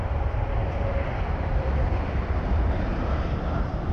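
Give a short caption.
Jet airliner passing low on its landing approach.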